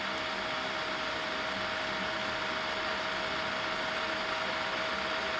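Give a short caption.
Lenovo B570e laptop's cooling fan running at speed, a steady rush of air with one held tone. It is the noisy, vibrating sealed fan that the owner sets out to lubricate.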